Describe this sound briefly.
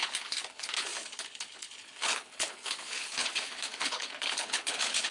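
Green masking paper crinkling and rustling as it is handled and pressed down over a model airplane's wing, full of quick crackles.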